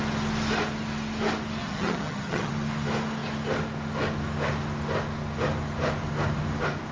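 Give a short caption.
Steam locomotive working.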